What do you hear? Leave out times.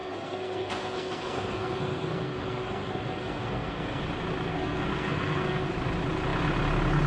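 An electric roller shutter door motor whines steadily as the door rolls up, over a pickup truck's engine running.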